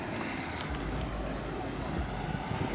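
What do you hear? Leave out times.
A lowrider sedan rolling slowly closer, its engine and tyre noise growing gradually louder. Wind rumbles on the microphone in stretches, and there are a few light ticks.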